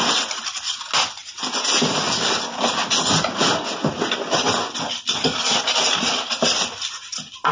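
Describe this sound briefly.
Styrofoam packing pieces being trimmed and handled, scraping and squeaking, with cardboard box flaps rustling.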